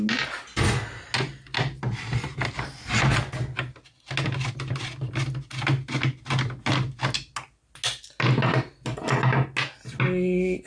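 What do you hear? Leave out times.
Screwdriver turning out small screws from a Land Rover Discovery 4 plastic centre console, with irregular clicks, taps and knocks as the console and its trim pieces are handled. The sounds come in uneven bursts with short silent breaks.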